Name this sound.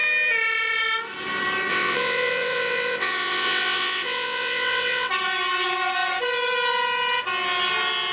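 fire engine siren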